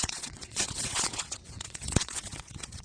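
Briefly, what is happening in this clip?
Foil trading-card packet being torn open and crinkled in the hands.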